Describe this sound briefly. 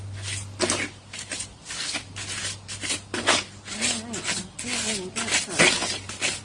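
Gloved hands working cloth in a tub of wet concrete mix: a quick, irregular run of rubbing, scraping and wet strokes as the fabric soaks up the mix.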